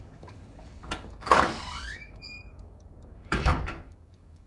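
Two knocks about two seconds apart, the first followed by a short rising squeak that holds briefly on one pitch.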